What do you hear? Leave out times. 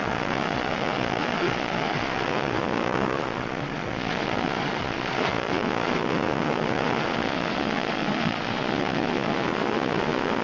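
Small Black Sea waves breaking and washing up a sandy beach: a steady wash of surf.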